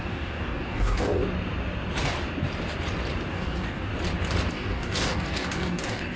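A cloth drawstring bag being handled and pulled open, with brief rustles and bumps. The loudest comes about a second in, and a smaller one a little before the end.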